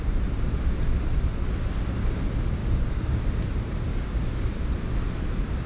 旭海漁港, Mudan Township - In the fishing port
In the fishing port, Sound of the waves